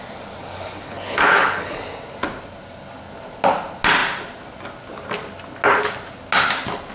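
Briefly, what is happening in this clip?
LEGO bricks being handled and pressed together on a wooden table: irregular clicks and knocks of plastic on plastic and on wood, two of them sharper than the rest.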